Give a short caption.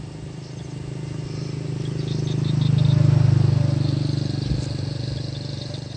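Birds chirping.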